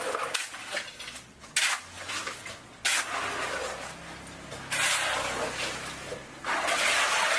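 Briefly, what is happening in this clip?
Wet concrete being tipped onto a floor slab and spread with hoes.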